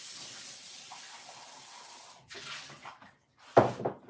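Water running from a tap, shut off after about two seconds, followed by a few small clatters and a sharp knock near the end.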